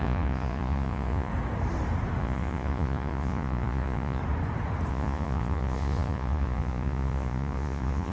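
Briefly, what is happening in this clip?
Steady low rumbling outdoor background noise with a hiss over it, like street traffic.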